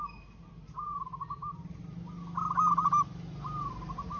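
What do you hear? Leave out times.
Zebra dove cooing.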